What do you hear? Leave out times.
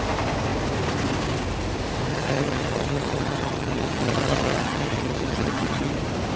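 A freight train of tall enclosed autorack cars rolling past at close range: a steady rumble of steel wheels on rail, with irregular clacks as the wheels pass.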